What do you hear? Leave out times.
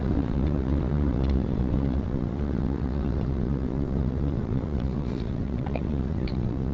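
Distant Airbus A310 jet airliner flying on the downwind leg of its approach at about 4,000 ft: a steady low rumble from its engines, mixed with wind noise on the microphone.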